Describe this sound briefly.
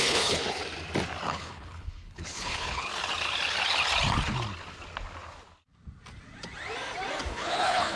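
Traxxas Unlimited Desert Racer RC truck running, its electric motor whining and wavering up and down in pitch with the throttle.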